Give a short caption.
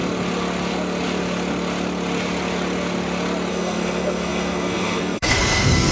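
A vehicle engine idling steadily.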